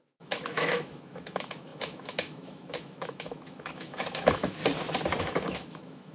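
A run of irregular light clicks and taps with a soft rustle under them. A few sharper knocks come near the middle and near the end.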